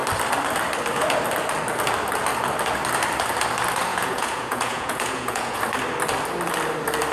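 Table tennis rally: a quick, irregular run of sharp clicks as the celluloid ball is struck by rubber-faced paddles and bounces on the table, over steady background hall noise.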